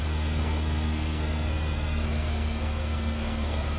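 Single-engine light aircraft's piston engine and propeller running steadily at cruise, heard from inside the cockpit: a constant low hum with no change in pitch.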